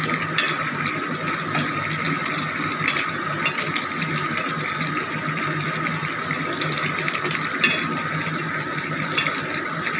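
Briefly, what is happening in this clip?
Fish curry boiling in an open kadai: steady bubbling with scattered small pops over a faint steady hum.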